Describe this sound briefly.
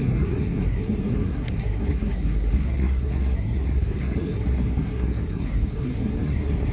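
Cabin noise of an Airbus A320-200 rolling out on the runway just after touchdown: a loud, steady low rumble from the engines and the wheels on the runway.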